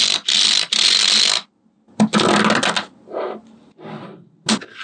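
Small magnetic balls clicking and rattling together as they are handled, in two dense clattering bursts of about a second each, a few softer clusters, and a single sharp snap about four and a half seconds in.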